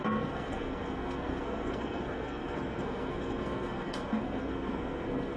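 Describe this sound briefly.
Dry curry cooking in a pan on the stove, a steady sizzle with a few sharp clicks of a utensil against the pan.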